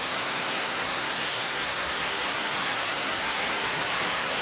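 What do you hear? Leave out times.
Heavy rain pouring steadily, a dense even hiss.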